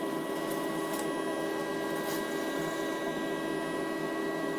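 CNC milling machine spindle running with a steady whine as its milling cutter chews through a raw beetroot, with a few sharp ticks in the first half. Near the end the cutting gets rougher and louder.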